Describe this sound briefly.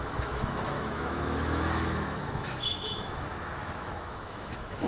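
Road traffic.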